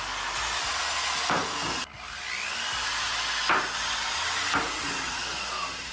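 Electric drill with a small bit pre-drilling pilot holes through the sheet-metal front fender of a Toyota Tacoma. It runs for about two seconds, stops briefly, then runs again for over four seconds, its whine rising and falling in pitch.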